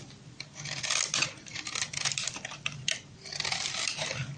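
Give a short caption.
Snap-off utility knife blade shaving curls off a hard, dried bar of 72% laundry soap.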